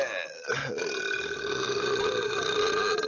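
A person's voice making a very loud, drawn-out vocal noise: a short burst, then one long sound held on a steady pitch for about three seconds that drops in pitch as it ends. Laughter comes in near the start.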